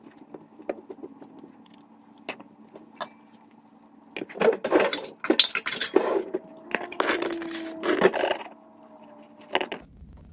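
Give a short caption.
A metal fork scraping cooked spaghetti squash strands out of the shell, with irregular clinks and taps against a stainless steel mixing bowl.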